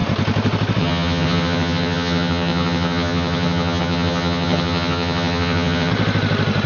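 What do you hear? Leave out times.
Honda CB500X's parallel-twin engine running steadily as the motorcycle is ridden.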